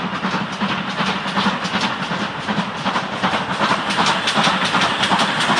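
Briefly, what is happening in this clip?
Steam locomotive working a passenger train, its exhaust beats coming quicker and louder over a steady hiss of steam.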